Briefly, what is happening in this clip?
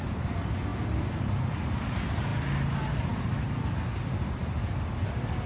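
Steady outdoor street noise: a low rumble of passing traffic, with wind buffeting the microphone and faint voices in the background.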